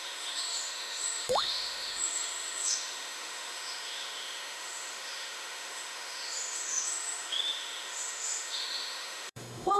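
Birds chirping and twittering in short high calls over a steady hiss, with a brief rising sweep about a second in. The sound cuts off just before the end.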